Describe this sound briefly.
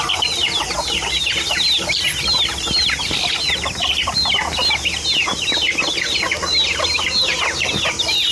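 Young Aseel and Erode chicks peeping while they feed: a dense, continuous chorus of short falling chirps from many birds at once.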